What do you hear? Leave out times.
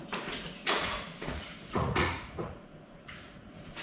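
Irregular knocks, clatters and rustles, like doors or cupboards being handled, over a faint steady hum.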